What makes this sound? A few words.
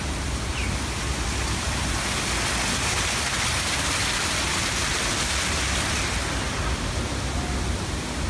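waterfall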